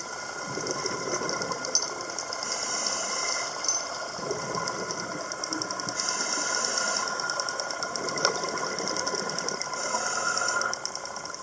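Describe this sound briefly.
Scuba diver breathing through a regulator underwater.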